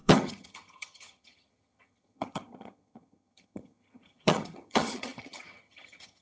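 Tensioned plastic strapping bands around a shipping box being cut and snapping loose: a sharp snap about a quarter second in and another about four and a half seconds in, each followed by a spell of smaller clicks and rustling, with a few lighter clicks between.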